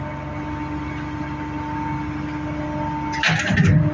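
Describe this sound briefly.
Rear-loader garbage truck's hydraulic packer running, with a steady engine and hydraulic drone as the packer blade sweeps down through the hopper.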